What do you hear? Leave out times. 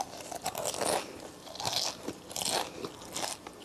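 Crunchy loaded tortilla-chip nacho being bitten and chewed.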